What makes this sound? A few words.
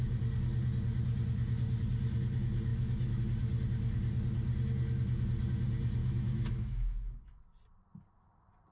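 car engine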